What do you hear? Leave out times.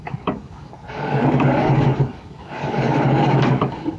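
Electric domestic sewing machine stitching in three runs.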